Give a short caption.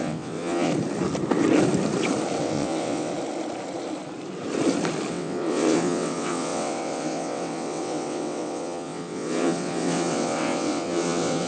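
Skateboard wheels rolling over pavement.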